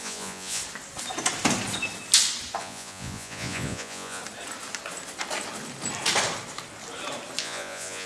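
Hurried footsteps on a hard floor, irregular sharp steps, with indistinct voices alongside.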